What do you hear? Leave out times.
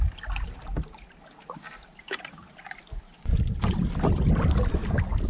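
Canoe being paddled: water trickling and splashing off the paddle and lapping at the hull.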